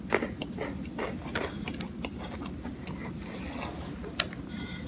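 A child chewing a matcha-coated Pocky biscuit stick: faint, irregular crunches close to the microphone, with one sharper click near the end.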